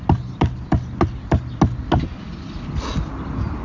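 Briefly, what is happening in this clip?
Hatchet chopping a wooden stick against a log chopping block, hewing it to shape.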